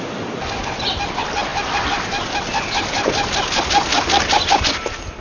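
Kereru (New Zealand pigeon) wingbeats: a rhythmic series of strokes that starts about half a second in, comes faster and louder, then stops shortly before the end.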